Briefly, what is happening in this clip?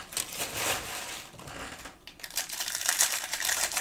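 Foil wrappers of Bowman baseball card packs torn open and crinkled by hand, in irregular rustling bursts, with a few soft knocks as packs or card stacks are set down on the table.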